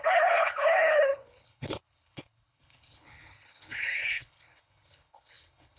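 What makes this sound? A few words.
rooster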